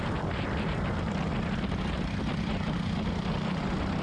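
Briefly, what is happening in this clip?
Cage go-kart engine running flat out at a steady drone, heard onboard close to the engine, with little change in pitch.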